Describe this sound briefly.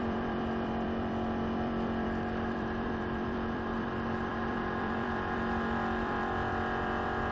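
Stock car's V8 engine running at steady high speed, heard from inside the cockpit together with wind and road noise. The pitch holds nearly constant throughout, with no gear changes or lifts.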